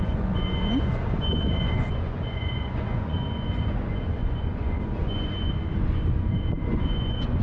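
Vehicle reversing alarm beeping steadily, about two high beeps a second, with a short pause midway, over a steady low rumble.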